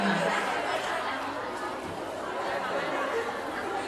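Crowd chatter: many people talking over one another in a large hall.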